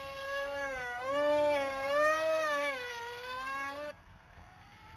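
RCPowers MiG-29 model jet's electric motor and propeller whining in a low pass, the pitch dipping and rising a few times with the throttle. About four seconds in it turns abruptly quieter and thinner.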